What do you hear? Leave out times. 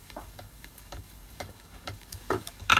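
Small clicks and taps of plastic airsoft hop-up parts and a screwdriver being handled on a tabletop.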